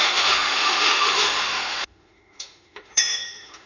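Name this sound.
power tool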